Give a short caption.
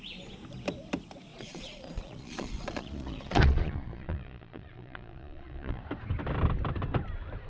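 Irregular clicks and knocks from a spinning reel and rod being worked from a kayak while fighting a fish, with faint bird chirps.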